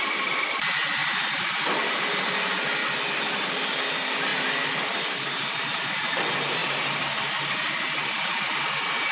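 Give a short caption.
Horizontal band sawmill running and cutting through a large green ironwood log: a steady hiss of the blade in the wood with a thin high whine.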